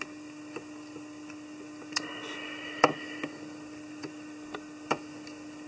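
Scattered light clicks and taps from hands and metal hackle pliers working at a fly-tying vise while a hackle is wound onto a tube fly, with two sharper taps around the middle, over a steady low hum.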